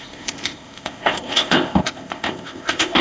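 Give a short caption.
Kitchen utensils and dishes being handled: an irregular run of clicks and clatters.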